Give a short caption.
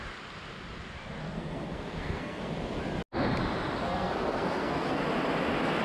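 Sea surf washing onto a sandy beach, with wind blowing on the microphone.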